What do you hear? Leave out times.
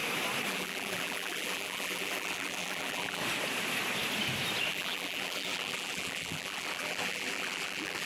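Steady rushing splash of a ground-level plaza fountain, its water jets spouting up from the paving and falling back onto the wet stone.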